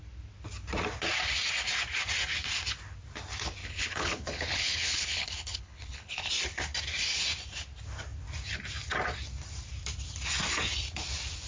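Soft rustling and rubbing of paper and card as the journal's inserted cards are shifted and its pages turned, in several short bouts with a few light taps.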